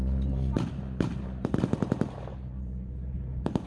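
Blank gunfire in a mock battle: two single shots about a second in, then a rapid burst of about eight rounds, then two more shots near the end. A steady low engine-like drone runs underneath and is louder in the first second.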